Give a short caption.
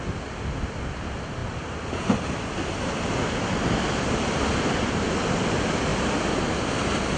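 Large ocean waves breaking and washing over shoreline rocks below a seawall, a steady rush of surf and churning foam, with wind on the microphone. Two brief sharp knocks stand out.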